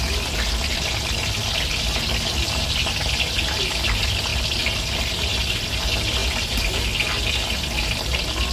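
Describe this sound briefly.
Cassava sticks deep-frying in hot oil in a wok.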